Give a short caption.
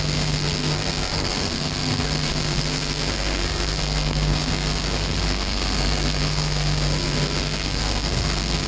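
Low electrical mains hum over a steady hiss.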